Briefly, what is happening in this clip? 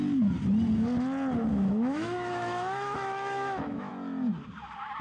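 Porsche 997 GT3 rally car's flat-six engine revving hard through the gears at full throttle, its pitch climbing and dropping with each shift.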